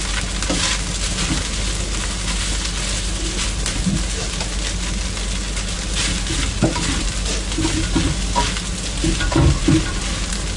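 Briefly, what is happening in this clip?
Rice and vegetables frying in a non-stick wok with a steady sizzle, a spatula scraping and knocking against the pan as the rice is stirred and tossed.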